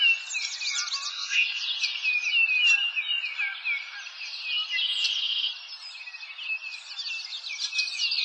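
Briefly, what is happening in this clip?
A dense chorus of small birds chirping and twittering, many quick overlapping calls at once, over a faint steady hiss.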